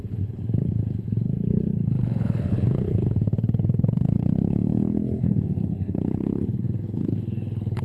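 Motorcycle engine revving hard, its pitch climbing and dropping several times as the bike accelerates away.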